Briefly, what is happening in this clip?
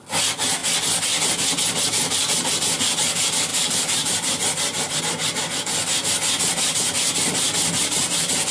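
Puukko knife's zero scandi grind bevel stroked back and forth on a wetted, worn abrasive grinder belt: a steady scraping rasp.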